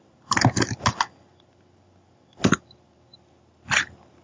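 Computer keyboard keystrokes: a handful of separate key taps, some in quick pairs, spread across a few seconds, as a terminal command is typed.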